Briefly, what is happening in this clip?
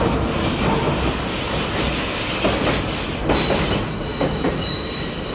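Diesel-hauled container freight train passing on a curve.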